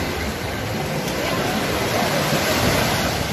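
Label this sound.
sea waves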